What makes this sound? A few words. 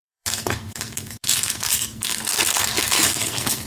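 foil wrapper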